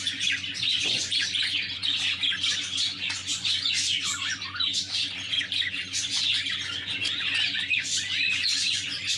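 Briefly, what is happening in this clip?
Mauve clearwing budgerigars chattering and warbling without pause, with squawks and chirps mixed in. A steady low hum runs underneath.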